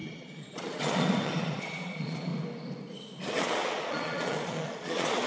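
Hardball doubles squash rally: the ball is struck by rackets and smacks off the court walls, a hard thump at the start and then several more hits a second or two apart, each ringing on in the court's echo.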